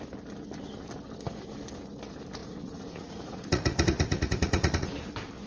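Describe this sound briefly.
Pasta and ground beef in a creamy sauce bubbling in a stainless steel skillet, with a spatula stirring and scraping the pan bottom to keep it from sticking.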